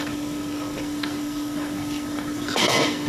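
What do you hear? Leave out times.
Glass and dishes knocking on a dinner table.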